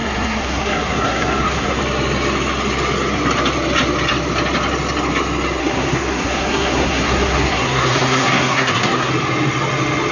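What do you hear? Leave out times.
Diesel engine of an E120B tracked hydraulic excavator running steadily while it digs.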